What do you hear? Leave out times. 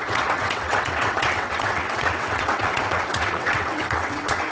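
A roomful of people applauding.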